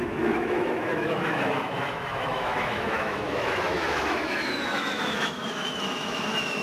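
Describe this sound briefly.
A Fairchild Republic A-10 Thunderbolt II's twin General Electric TF34 turbofans whining in flight over a rushing jet noise.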